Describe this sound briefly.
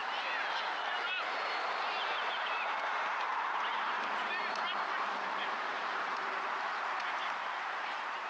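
Soccer field sound of players' distant shouts and calls.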